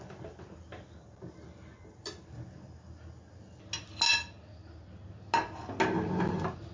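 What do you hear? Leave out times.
Metal kitchenware clatter around a hinged stovetop waffle pan.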